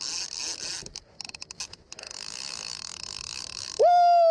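Conventional fishing reel being cranked, its gears and pawl clicking and whirring in a choppy run. About four seconds in, a loud, brief pitched tone rises, holds for under a second and falls away.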